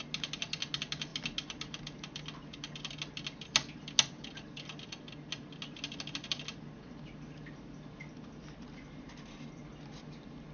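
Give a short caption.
Spacebar and Shift keycaps on a Monstargear XO v2's stock, unlubricated stabilizers pressed by hand, clacking. It starts with fast tapping.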